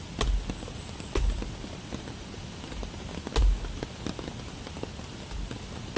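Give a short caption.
A hatchet chopping into a wet, rotting log: four sharp strikes at uneven intervals, each with a dull thud, over a steady background of rain.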